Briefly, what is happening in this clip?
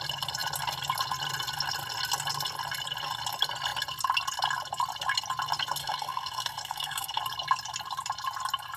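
Liquid pouring steadily from a tipped glass beaker through a glass funnel into a large glass Erlenmeyer flask, the stream splashing continuously as it fills. This is the spent solution being decanted off the settled precipitated gold powder.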